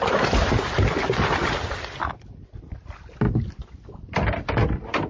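Water splashing and rushing as a hooked tuna thrashes at the boat's side, breaking off sharply about two and a half seconds in. Then several sharp knocks and splashes as the fish is gaffed and hauled against the wooden hull.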